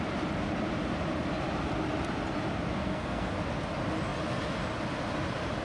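Autorack freight cars rolling steadily over a girder railroad bridge: a continuous rumble of steel wheels on rail.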